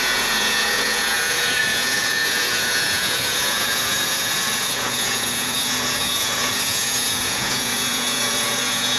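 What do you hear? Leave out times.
Handheld electric angle grinder running under load against the wall at a tiled niche: a steady motor whine under a loud grinding hiss.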